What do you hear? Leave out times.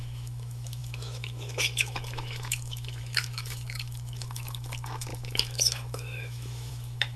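Close-miked eating of a seafood boil.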